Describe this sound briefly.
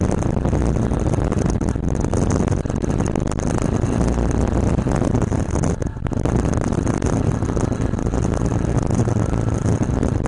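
Motorcycle running at riding speed on a road, heard from a bike-mounted camera: a steady engine note under heavy wind and road noise, which drops out briefly a few times.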